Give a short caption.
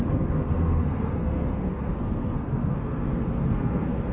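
Car driving at speed on a paved road, heard from inside the cabin: a steady rumble of engine and tyres.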